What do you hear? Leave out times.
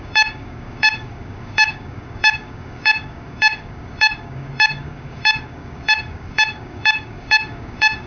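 Teknetics Gamma 6000 metal detector giving short target beeps at a single pitch as a coin is swept past its coil.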